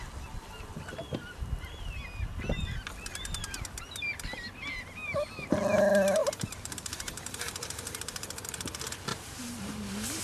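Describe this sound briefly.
Birds calling: a flurry of short, pitch-bending chirps.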